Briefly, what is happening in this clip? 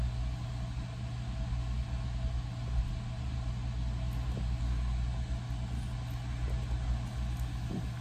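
A handheld lighter being worked to light birthday candles.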